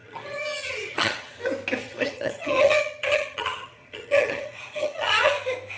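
A woman laughing in repeated bursts.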